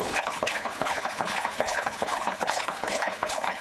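Manual marine toilet being pumped by hand in flush mode, a quick, even run of pump strokes moving water through the bowl and waste to the holding tank; the pumping stops at the very end.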